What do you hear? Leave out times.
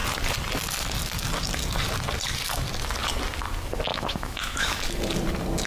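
Close-miked biting and chewing of a crumb-crusted bread bun with a soft filling: crisp crunching with many small crackly clicks, repeated bites and chews throughout.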